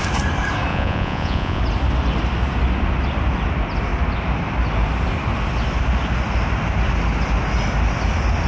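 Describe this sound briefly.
Steady street ambience: an even low rumble with a light hiss above it, with no distinct calls or knocks standing out.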